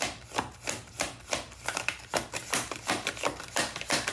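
A tarot deck being shuffled by hand, the cards tapping and snapping against each other in a quick run of sharp clicks, about four or five a second.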